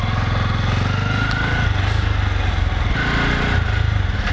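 Bajaj Pulsar N250's 250 cc liquid-cooled single-cylinder engine running under way in first gear, heard from the rider's seat as a rapid, even exhaust beat.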